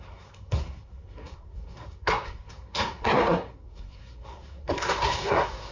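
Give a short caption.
Kitchen handling noises at the counter: a string of irregular knocks and clatters.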